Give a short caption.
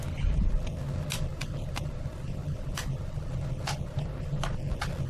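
Sharp plastic clicks, several at irregular intervals, as the snap-fit clips of a plastic cover on the underside of an HP 1000 laptop are pried and popped loose by hand. A steady low hum runs underneath.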